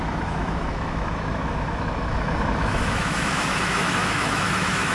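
Steady low hum of idling heavy vehicle engines. About three seconds in, a broad steady hiss joins it: a fire hose spraying water onto burning debris.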